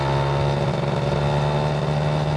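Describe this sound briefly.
Kawasaki Ninja RR motorcycle engine running under way.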